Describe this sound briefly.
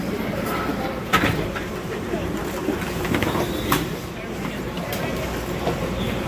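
Interior sound of the ATL SkyTrain, a rubber-tyred automated people mover, getting under way and running along its elevated guideway.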